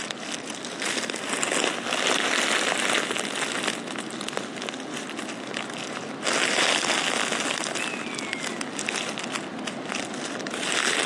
La Vallerie, Champsecret, France - Feuilles forêt dAndaines
I have fun crushing the dead leaves.